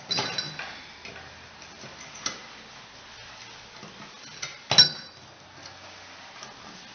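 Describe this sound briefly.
Metal parts of a Victorian mechanical doorbell clinking, tapping and scraping as they are worked with a screwdriver: irregular small knocks.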